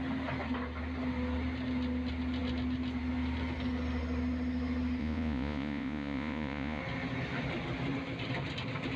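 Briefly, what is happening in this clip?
Excavator's diesel engine and hydraulics working under load, heard from inside the operator's cab: a steady hum that dips out briefly now and then, with scattered knocks and clatter of stones being dug and loaded.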